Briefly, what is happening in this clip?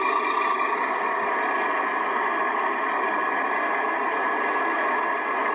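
Electric motor and geared drivetrain of an HG-P408 scale RC Humvee running steadily as it drives, heard from inside its cab: a steady whine over gear noise.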